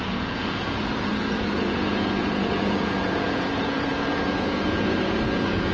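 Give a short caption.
Bass boat outboard motors running: an Evinrude outboard close by at low speed while other boats run fast farther off. A steady engine hum whose pitch slowly drifts.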